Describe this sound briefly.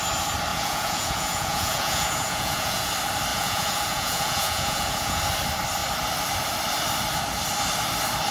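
Air ambulance helicopter's turbine engines running on the ground with the main rotor turning: a steady whine over constant engine and rotor noise.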